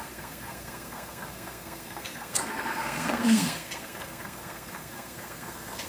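Home mechanical ventilator delivering a breath about two and a half seconds in: a whoosh of air with a motor tone that rises and then falls over about a second. The breaths come roughly every four seconds.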